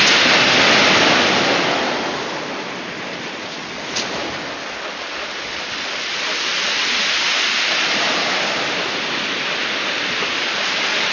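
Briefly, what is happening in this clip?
Waves breaking and washing over a shingle beach.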